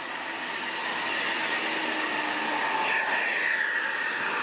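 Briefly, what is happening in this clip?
Large diesel tour buses driving up and past through a sharp hairpin, engines working hard under load.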